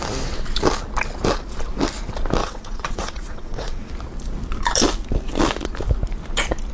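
Close-miked crunchy eating: tortilla chips being bitten and chewed, with irregular sharp crunches several times a second.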